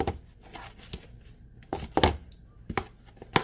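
Metal kitchen tongs clicking and knocking against plastic containers while a chicken roll-up is dredged in flour: about six scattered sharp knocks, the loudest just past halfway.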